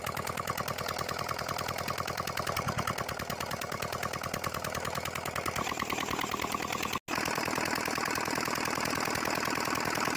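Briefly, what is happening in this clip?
Old "Peter"-type single-cylinder diesel engine running steadily under load, driving an irrigation water pump by a flat belt; its exhaust is a fast, even train of sharp beats.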